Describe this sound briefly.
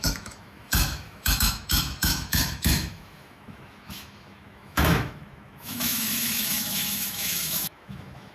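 Wire potato masher pounding boiled potatoes with butter and cream in a stainless steel saucepan: a few separate strokes.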